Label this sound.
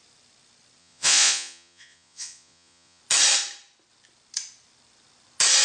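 pellet pistol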